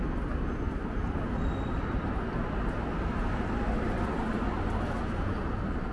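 Steady street traffic noise: a continuous low rumble and hiss of passing road vehicles.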